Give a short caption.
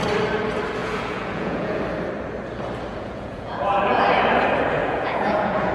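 Figure skate blades gliding and scraping on rink ice, a steady rasping hiss.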